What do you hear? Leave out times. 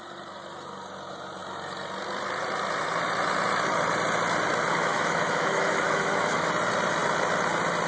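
Farmall M tractor's four-cylinder engine working hard under load while pulling a sled.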